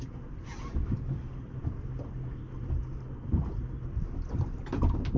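Wind buffeting the microphone on a small boat: a low rumble over a faint steady hum, with a few sharper knocks about one, three and a half and five seconds in.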